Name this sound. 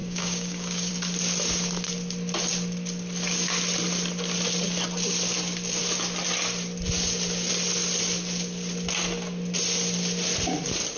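plastic bag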